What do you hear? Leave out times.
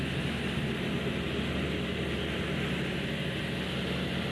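Light sport aircraft's piston engine and propeller running at full takeoff power, heard from inside the cockpit as a loud, steady drone through the takeoff roll and climb-out.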